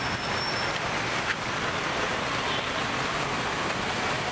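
Busy road traffic: a steady din of cars and minibuses running and passing close by.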